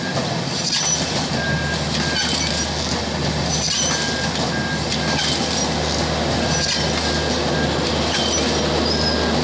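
Passenger train coaches rolling past with a steady rumble, wheels clicking over rail joints about every second and a half. Near the end the luggage-brake-and-generator car comes by and a steady generator hum grows louder.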